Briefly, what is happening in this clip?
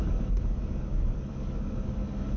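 Car driving along a road, heard from inside the cabin: a steady low rumble of engine and tyres with a constant hum.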